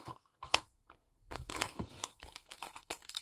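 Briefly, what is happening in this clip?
A few light clicks of cards being handled.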